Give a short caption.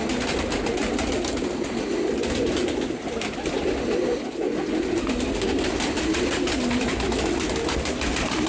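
Baku wide-tailed pigeons cooing continuously in low, overlapping coos.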